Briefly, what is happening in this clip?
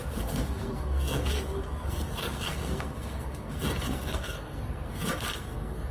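Kitchen knife chopping fresh dill on a wooden cutting board.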